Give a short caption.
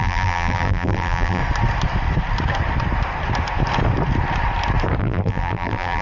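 Wind buffeting the action camera's microphone as a road bike descends at speed, a loud continuous rush with a gusty low rumble and tyre noise from the asphalt. A thin steady whine runs underneath.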